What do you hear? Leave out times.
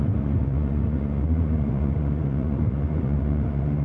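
Steady road and wind drone of a car travelling at highway speed, heard from inside the cabin, with a low hum running underneath.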